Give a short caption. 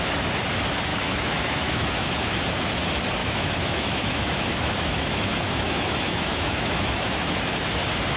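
A river in spate rushing through rocky rapids: a steady, dense rush of churning white water.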